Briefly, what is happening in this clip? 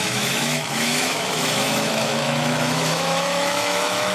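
Demolition derby cars' engines revving hard and dropping back over and over, several engines overlapping, as the full-size cars accelerate and ram one another in the dirt arena. The engine note rises and falls without a break, apart from a few brief lulls.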